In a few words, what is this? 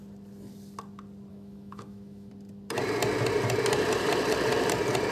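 sewing machine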